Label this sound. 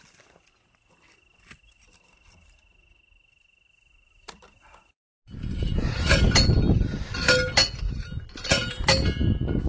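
vehicle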